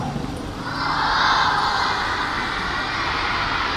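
Congregation of many voices reciting a prayer together, blending into an indistinct murmur that swells about a second in.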